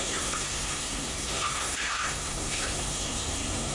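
Button mushrooms and onion slices sizzling on a hot electric grill plate, the mushrooms letting out short high squeaks and whines. The loudest squeal comes about two seconds in.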